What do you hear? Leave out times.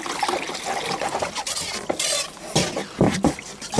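Swimming-pool water splashing and lapping as people move about in it.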